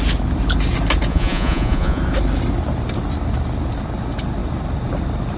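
A few crunches and small clicks of chewing a tuna sub with pickles in the first second or so, over a low steady hum inside a parked car. The clicks thin out after about two seconds, leaving the hum.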